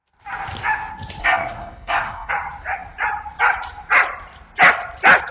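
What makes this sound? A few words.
dog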